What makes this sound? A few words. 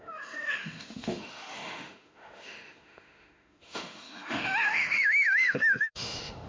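cat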